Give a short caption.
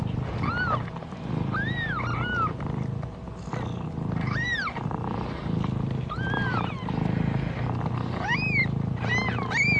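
Newborn Siberian kittens mewing.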